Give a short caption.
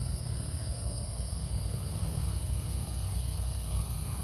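Steady high-pitched drone of insects trilling, unbroken throughout, over a low rumble.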